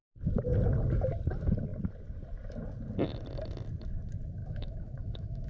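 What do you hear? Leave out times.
Underwater sound picked up by a GoPro in its housing: a steady low rumble of moving water with gurgling and scattered faint clicks.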